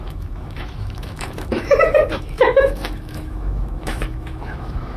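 A person's voice: two short vocal sounds a little over two seconds in, like a brief laugh or utterance, over faint rustling and light clicks from something being handled.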